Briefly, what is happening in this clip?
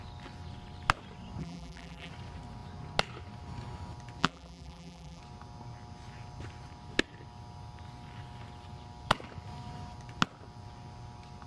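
Softballs smacking into a catcher's leather mitt.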